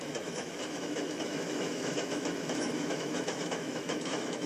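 Railway passenger carriage in motion, heard from inside: a steady running rattle of wheels on the track and the carriage body.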